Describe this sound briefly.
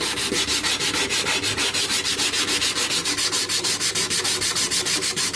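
Hand-sanding a wooden axe handle: abrasive paper rasping in quick back-and-forth strokes.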